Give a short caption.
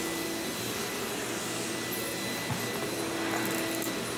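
Hoover backpack vacuum running steadily while its wand and floor tool are pushed across carpet, with a steady whine and a few sharp clicks.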